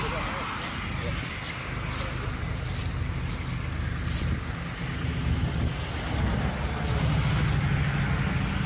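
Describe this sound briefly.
An engine running steadily at a low pitch.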